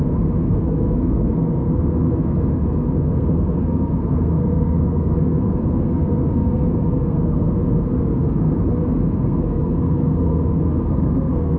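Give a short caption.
Steady cabin drone of an Airbus A320-232 from its IAE V2500 turbofan engines and airflow: a low, even rumble with a thin steady whine on top, unchanging throughout.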